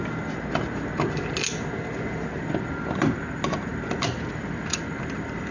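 Flat-head screwdriver backing the screws out of a light-switch cover plate: scattered small clicks and ticks of the tip, screws and plate, with a few sharper clicks.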